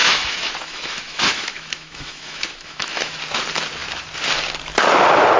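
A single shotgun shot at a quail about four and a half seconds in, loud and then fading out over the next second or so. Before it come several shorter sharp crackles.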